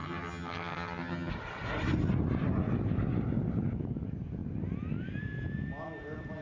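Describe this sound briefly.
Turbine engine of a radio-controlled Jet Legend F-16 model jet in flight, its sound swelling and sweeping in pitch as it makes several passes.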